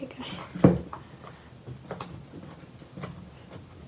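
Butter slime being squeezed and kneaded by hand in a plastic tub: faint, scattered sticky clicks and pops. There are two louder knocks in the first second.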